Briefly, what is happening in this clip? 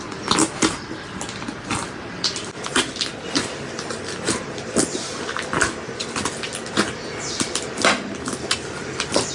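Hands kneading and folding a thick fluffy slime, giving many sharp pops and clicks as air pockets burst.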